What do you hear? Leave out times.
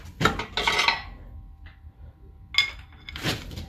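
Metal parts and tools clanking and clinking.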